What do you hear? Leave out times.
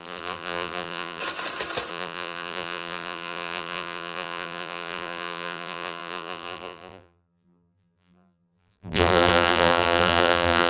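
Electric mixer grinder (Cello Kitchenette) blending a smoothie.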